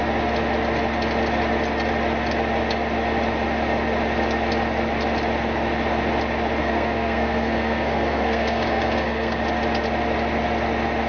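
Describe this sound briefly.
Tow truck's engine and winch running steadily while winching a rolled pickup up an embankment: a continuous mechanical drone with several held tones.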